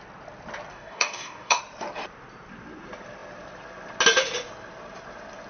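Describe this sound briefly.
A spoon stirring thick chickpea curry in an aluminium pressure cooker, scraping and knocking against the pot at irregular moments.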